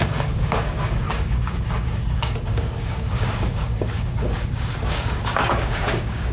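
VViViD carbon fiber vinyl wrap crinkling and rustling as it is pulled over a metal skid plate and smoothed down by hand, with scattered small crackles that come more often near the end.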